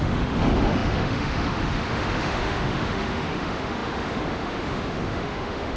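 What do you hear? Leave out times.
Rough surf washing and breaking, with wind buffeting the microphone: a continuous rushing noise with no distinct events.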